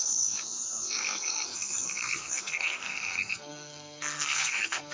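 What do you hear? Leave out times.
Small rotary cutting disc running and scoring the plastic seam of a laptop battery pack, a high hissing whine that varies as the disc bites.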